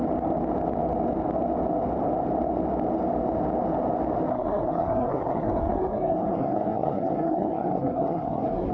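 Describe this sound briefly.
Steady rumble of wind and road noise on a moving bicycle's camera microphone, with car traffic running alongside.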